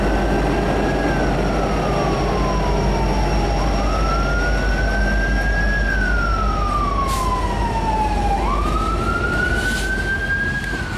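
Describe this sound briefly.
A freight train rolling past with a steady rumble of wheels on rail and a few sharp clanks.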